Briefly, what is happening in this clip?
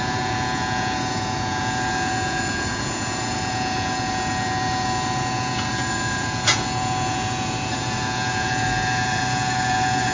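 Forklift engine running with a steady hydraulic whine as the Cascade clamp attachment is rotated.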